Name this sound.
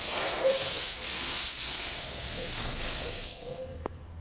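spray gun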